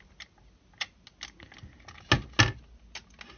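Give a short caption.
Light scattered clicks and taps of fingers handling the clock hands on a diamond-painting clock face.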